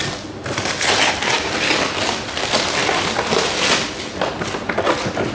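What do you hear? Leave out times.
Clear plastic shrink wrap crinkling and rustling on a hard plastic tool case as it is handled and turned over, with light knocks of the case.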